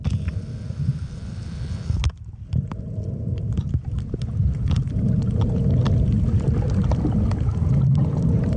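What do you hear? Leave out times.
Muffled underwater noise around a camera held just below the surface on a snorkel: low, uneven sloshing of moving water with scattered sharp clicks and crackles.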